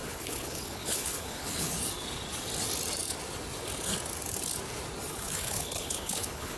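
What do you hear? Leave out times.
A steel knife blade shaving a wooden stick in repeated, irregular scraping strokes, cutting curls for fire-lighting tinder.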